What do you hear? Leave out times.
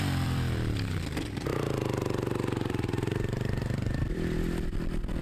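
Honda Grom's 125 cc single-cylinder four-stroke through a Black Widow aftermarket exhaust, ridden off-road: the engine revs rise and fall over and over as the throttle is opened and closed, and the sound changes abruptly a few times.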